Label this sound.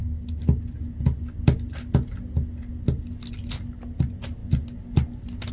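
paper handling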